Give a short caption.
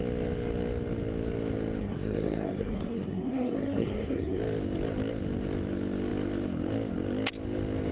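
Dirt bike engine revving up and down through the gears over a rough trail, heard from a helmet-mounted camera.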